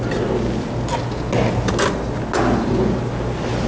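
A few light, sharp clicks and taps, the loudest about two and a half seconds in, from a small plastic container knocking against a plastic blender jar as pitted prunes are tipped in, over faint room hum.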